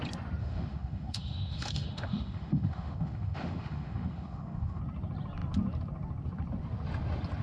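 A small wooden boat being paddled on a lake: water gurgling and lapping against the hull over a steady low rumble, with a few sharp knocks of wood on wood, the loudest about two and a half and five and a half seconds in.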